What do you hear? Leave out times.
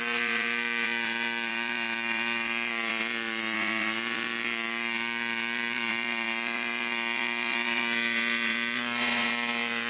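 PAW 100 two-stroke model-aircraft diesel engine firing on a hand flick of the propeller and running at a high, steady buzz.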